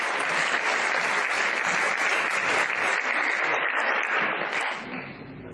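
Audience applauding, the clapping dying away about five seconds in.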